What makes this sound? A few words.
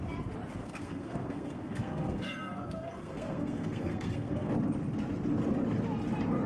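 ambience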